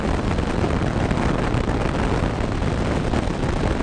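Wind buffeting the microphone of a motorcycle riding at road speed: a steady, loud rush with the bike's running noise under it.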